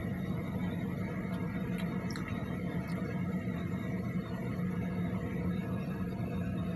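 Car running at low speed, heard from inside the cabin: a steady low drone of engine and road noise, with a couple of faint ticks about one and a half to two seconds in.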